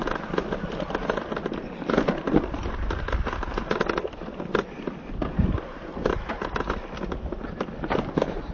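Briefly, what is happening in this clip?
Mountain bike rolling over a rocky dirt trail: tyres crunching on gravel and loose rock, with a constant crackling clatter of the bike shaking over the bumps.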